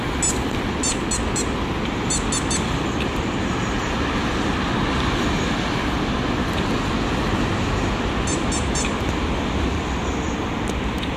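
Steady traffic noise from a busy road, with four short runs of quick high squeaks, three or four at a time, from a dog's squeaky rubber ball.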